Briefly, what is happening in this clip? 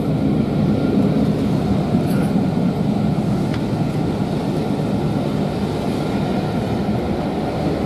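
Steady rumble of a moving railway passenger carriage heard from inside, the wheels running on the track, with an occasional faint click.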